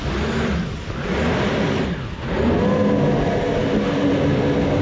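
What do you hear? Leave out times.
Engine of a Ferrari-bodied water car roaring as it runs fast over the sea. Its pitch rises and falls as the throttle changes, with water rushing and spraying against the hull.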